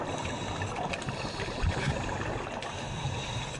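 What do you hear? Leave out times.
Underwater sound of a scuba diver breathing through a regulator.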